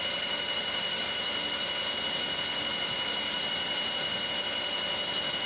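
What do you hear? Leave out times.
Permanent-magnet DC servo motor spinning up to speed, running steadily with a high-pitched whine over a hiss.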